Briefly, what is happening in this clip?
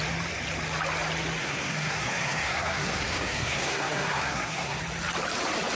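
Small river waves lapping and washing at the shoreline, with a faint steady low hum underneath.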